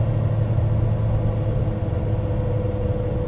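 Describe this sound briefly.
Mercedes-Benz O405NÜ bus's diesel engine running with a deep rumble, under a steady whine that slowly falls in pitch over the whole stretch.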